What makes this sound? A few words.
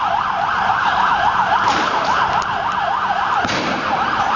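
siren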